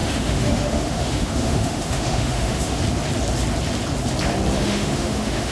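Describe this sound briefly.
Steady rain falling, with scattered drops ticking on a nearby surface and a continuous low rumble underneath.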